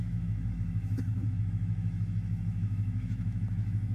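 Ram 1500's V8 idling with a lumpy, loping idle from a lope idle tune on the stock camshaft, heard from inside the cab.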